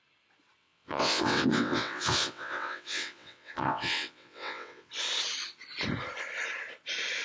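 Panicked heavy breathing and gasps coming through a video call, in uneven bursts that start about half a second in, with a sharp click about three and a half seconds in.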